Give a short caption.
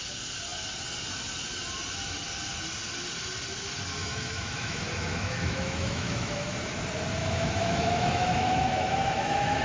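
Sanyo 6000 series train's Mitsubishi IGBT VVVF inverter and traction motors accelerating.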